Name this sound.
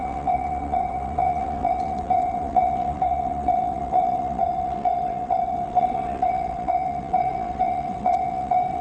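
level crossing bell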